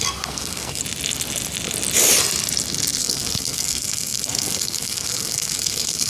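Food sizzling in a hot pan: a louder hiss about one and a half seconds in, then a steady sizzle full of fine crackles.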